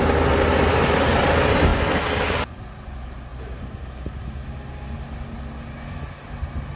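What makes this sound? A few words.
bulldozer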